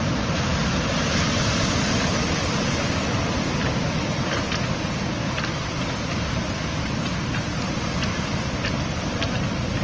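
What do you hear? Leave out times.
Sea waves breaking and washing up a pebble beach, a steady rush of surf with wind buffeting the microphone.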